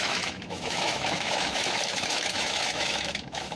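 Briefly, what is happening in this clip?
Rubbish being handled and packed into a plastic bag.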